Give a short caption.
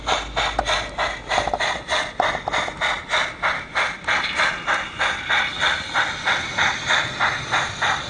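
00 gauge model train running along the track.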